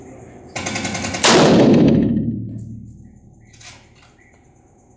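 A single gunshot from live ammunition fired inside an indoor range, a sharp crack with a long echoing decay, about one and a half seconds in. A short rattling buzz comes just before it.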